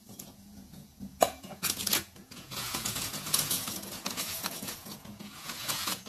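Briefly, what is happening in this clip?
A Chinese cleaver knocks on a wooden chopping board, cutting garlic cloves and ginger in irregular strokes, some sharp and loud.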